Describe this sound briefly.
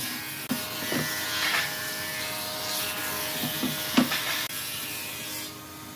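A small electric motor hums steadily.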